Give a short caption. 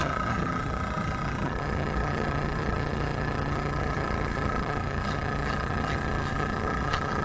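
Refrigerant recovery machine running steadily, its motor and compressor pulling the old refrigerant out of the air conditioning system into a recovery tank.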